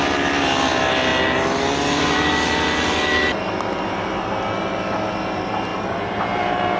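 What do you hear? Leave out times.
Powered paragliders' paramotors buzzing overhead, the engine-and-propeller note sliding down and back up in pitch as they pass and change throttle.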